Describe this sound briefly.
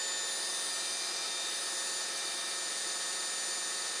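Electric RC helicopter with a five-blade Vario rotor head spooling up on a test bench.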